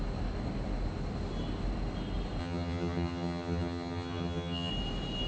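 Steady low rumble and hiss of background noise coming through a video call's audio, with no voices. A faint thin high tone sounds for about two seconds near the end.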